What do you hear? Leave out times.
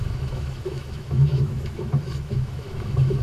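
Boat's inboard diesel engine (Volvo Penta D4-225) running steadily at low speed, a pulsing low drone, with water splashing against the hull.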